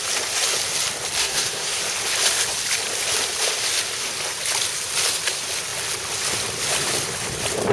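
Water rushing and splashing along a sailing yacht's hull as it moves under way, a steady hiss of spray and foam. Wind buffets the microphone more heavily near the end.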